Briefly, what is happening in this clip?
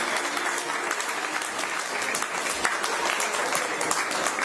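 Audience applauding steadily: dense clapping without a break.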